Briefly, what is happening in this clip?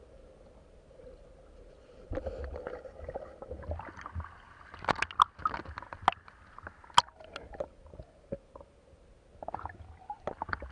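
Muffled underwater sound picked up by a camera submerged in a river: irregular sharp clicks and knocks with gurgling water.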